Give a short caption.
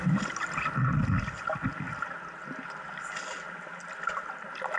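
Muffled water movement picked up by an underwater camera.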